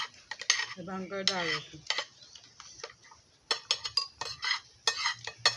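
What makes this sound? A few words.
cutlery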